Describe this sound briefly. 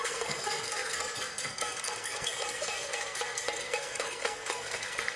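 A group of children shaking and striking handheld metal cups and tin cans with sticks as a percussion ensemble: a dense, continuous clatter of quick metallic hits over a steady held note.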